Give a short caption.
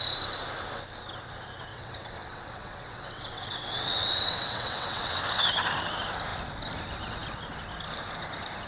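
Dromida DB4.18 electric RC buggy running in repeated bursts, its motor and drivetrain giving a high-pitched squealing whine that rises and falls in pitch and loudness, with hiss from the tyres scrabbling on dirt and gravel.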